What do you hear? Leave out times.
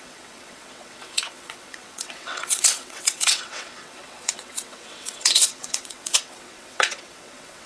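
Close-up eating sounds: chewing and mouth smacks with sharp clicks at irregular intervals as king crab leg meat is picked from the shell and eaten.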